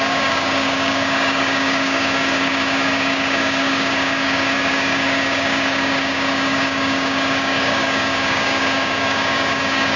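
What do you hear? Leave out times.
An engine running steadily at a constant pitch, unchanged throughout.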